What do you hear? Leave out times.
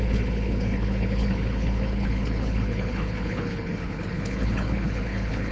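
Heavy earthmoving machinery's diesel engine running steadily with a deep hum, the note wavering slightly, and faint scattered clicks and clanks over it.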